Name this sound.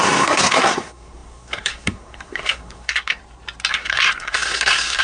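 toy car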